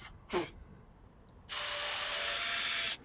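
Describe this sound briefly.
A few last hand-saw strokes through a wooden roof batten.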